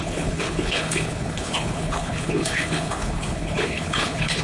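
Close-miked chewing of thin-crust pizza: a steady run of soft wet mouth smacks and clicks, about three or four a second.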